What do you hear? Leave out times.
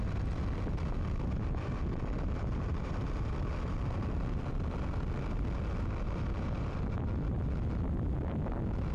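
Steady, loud rumble of the motor vehicle carrying the camera, mixed with wind buffeting the microphone as it follows the racing sulkies at speed.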